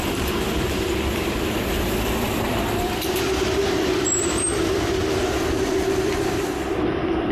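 City street traffic: vehicles running along the road, with a steady low engine drone that swells a little in the middle.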